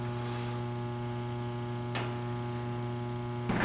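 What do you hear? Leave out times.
Steady electrical mains hum, with a man breathing out heavily a few times.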